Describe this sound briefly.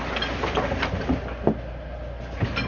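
A cardboard box being opened and unpacked: cardboard rustling and scraping, with many irregular clinks and knocks as aluminium and plastic seeder parts are lifted out and set on a wooden bench.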